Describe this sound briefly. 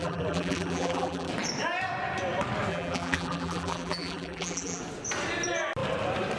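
Basketball being dribbled on a gym floor, repeated bounces, with indistinct players' voices in the background.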